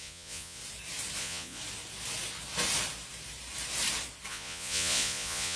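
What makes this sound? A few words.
rustling foliage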